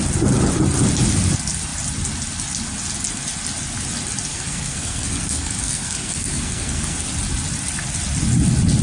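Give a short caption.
Steady rain with thunder rolling over it several times.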